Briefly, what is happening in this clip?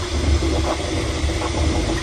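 Bambu Lab A1 3D printer running a print: a steady whirring hum with a low rumble and many quick faint ticks as its motors move the print head and bed.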